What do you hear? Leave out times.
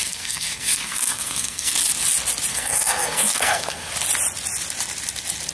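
Irregular rustling and crinkling as a hand in a thin plastic glove rummages through dry grass and pine needles on the forest floor.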